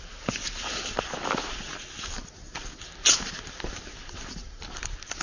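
Footsteps of someone walking over grass and onto a dirt road, soft crunching and rustling steps, with one sharp, loud snap a little over halfway through.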